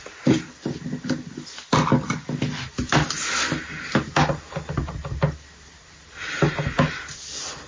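A series of irregular light clicks and knocks as a plastic Stampin' Up! ink pad case is opened and a clear acrylic stamp block is tapped onto the ink pad and set down on cardstock, with some rubbing and handling in between.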